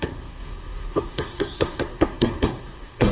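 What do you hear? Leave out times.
A string of sharp knocks.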